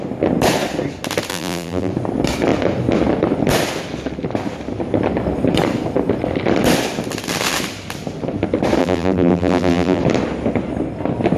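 Many fireworks going off close together: a continuous run of sharp bangs over dense crackling, with no pause.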